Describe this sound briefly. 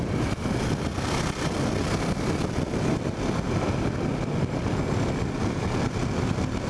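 KTM Duke motorcycle running steadily at road speed, its engine mixed with wind and road noise on a tank-mounted microphone.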